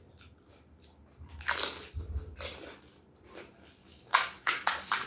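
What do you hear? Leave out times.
Crisp, hollow panipuri shells crunching as they are bitten and cracked open with the fingers.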